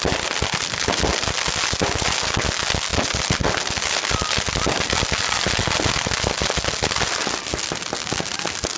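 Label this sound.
fireworks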